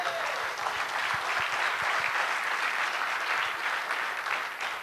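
Audience applauding: a steady wash of many hands clapping, which cuts off suddenly just before the end.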